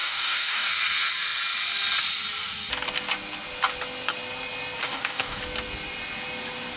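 Table saw blade cutting a pallet board, a loud hissing whir that stops abruptly about three seconds in. After that come scattered light clicks and knocks as the hold-down clamps and boards are handled.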